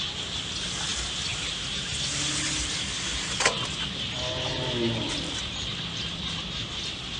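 Hands working in a shallow muddy puddle while catching fish, with one sharp clink about three and a half seconds in as a fish is dropped into a steel bowl. A steady high-pitched drone runs underneath, and a short low call sounds about a second after the clink.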